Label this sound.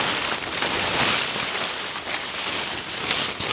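tent fabric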